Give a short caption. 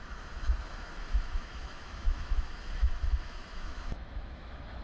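Rushing river water, a steady hiss, with wind buffeting the microphone in irregular low gusts.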